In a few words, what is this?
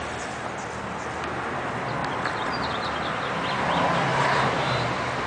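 background noise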